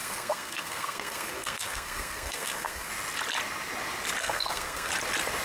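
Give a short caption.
Shallow water lapping and slapping in small irregular splashes as a large lake trout swims with its back out of the water at the shoreline.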